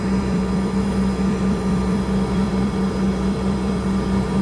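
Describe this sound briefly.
Cabin drone of a CRJ-200 taxiing, its two rear-mounted GE CF34 turbofans at idle: a steady hum with a faint high whine.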